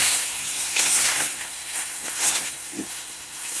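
Dry sugarcane leaves and stalks rustling in repeated surges, about one a second, as the cane is pulled together by hand and bound.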